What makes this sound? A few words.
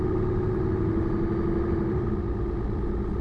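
bus engine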